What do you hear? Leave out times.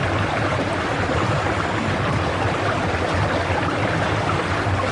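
Small forest stream flowing.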